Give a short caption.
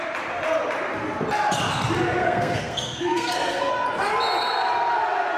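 Basketball being dribbled and bouncing on a court, with players' and spectators' voices and shouts around it, echoing in a gym for most of the clip. The sound changes abruptly a couple of times where clips are cut together.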